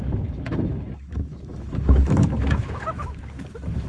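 Canoe moving among lake ice: irregular knocks and scrapes against the hull and paddles, over a steady rumble of wind on the microphone.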